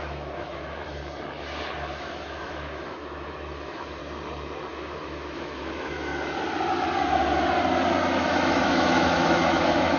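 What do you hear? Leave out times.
Turbine-powered scale RC model helicopter (a Eurocopter EC-145) in flight: a steady turbine whine over the rotor sound.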